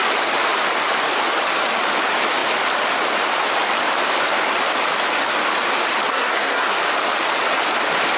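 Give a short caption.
River water running with a steady, unbroken rush.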